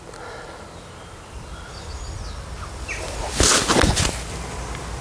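Bunker shot with a pitching wedge: about three and a half seconds in, a brief swish and then a sharp strike as the club splashes through the sand under the ball, over quiet outdoor background.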